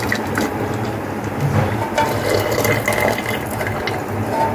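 Dark tea water poured from a steel pan through a steel mesh strainer into a pot, a faint trickle with a few light metal clicks of the pan against the strainer.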